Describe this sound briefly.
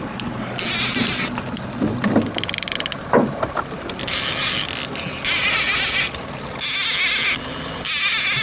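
Trolling reel on a rod fighting a hooked fall Chinook salmon: rapid clicking from the reel.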